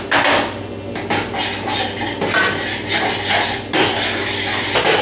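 A spoon stirring and scraping a crumbly mix of breadcrumbs and melted coconut oil in a small metal saucepan, knocking against the pan in irregular clinks about every half second to a second.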